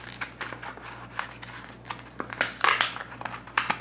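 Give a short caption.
Hot Wheels blister pack being torn open by hand: the cardboard backing card ripping and the plastic blister crinkling and crackling in irregular bursts.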